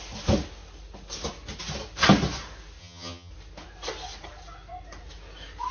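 Boxes and gift-wrapping supplies being handled on a table: a few knocks and thuds, the loudest about two seconds in, with light rustling between.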